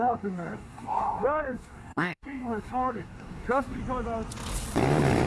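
People's voices talking in the audio of a motorcycle crash video, quieter than the foreground. Near the end comes about a second of loud, rushing noise that cuts off suddenly.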